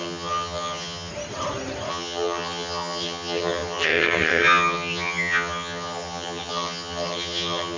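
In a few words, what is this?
metal grill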